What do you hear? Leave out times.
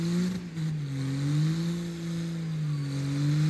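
Pickup truck doing a burnout.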